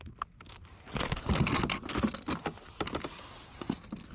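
Knocks, clatter and rustling as a freshly landed red grouper is handled on a kayak, with a loud cluster of thumps and knocks about one to two seconds in and scattered clicks around it.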